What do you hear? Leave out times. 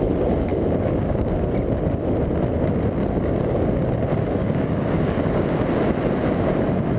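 Wind rushing over a paraglider's pole-mounted action-camera microphone in flight.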